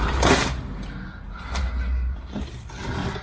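Rustling and scraping from someone working under a van, with a sharp click about one and a half seconds in.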